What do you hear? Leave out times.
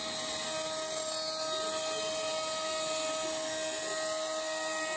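Shapeoko CNC router spindle running steadily, a small end mill cutting a dark hardwood guitar bridge blank: a steady high whine of several held tones over a cutting hiss, some tones coming and going as the cut moves.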